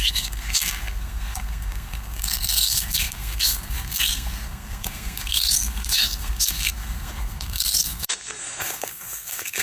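Stainless-steel melon-baller scoop scraping and crunching into a crisp slice of green vegetable: a quick run of short, crisp scrapes, several a second. About eight seconds in this gives way to quieter, faint crackling as a spiky chestnut burr is pressed open underfoot.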